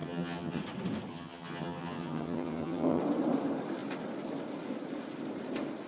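Thunder rumbling low and steady over falling rain, with a louder peal of thunder breaking in about two and a half seconds in.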